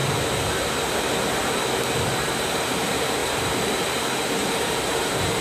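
TIG welding arc on 3 mm steel plate, a steady hiss with a faint hum.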